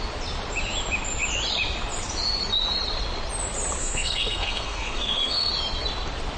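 Several songbirds chirping and singing, with short rising and falling chirps and quick trills, over a steady outdoor hiss.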